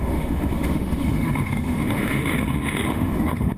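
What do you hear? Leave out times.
Water rushing and spraying under a wakeboard, heard from a camera mounted on the board at the water's surface, with a steady low rumble and wind on the microphone.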